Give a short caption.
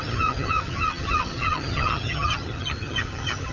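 Seagulls calling.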